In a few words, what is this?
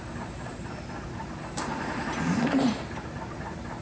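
click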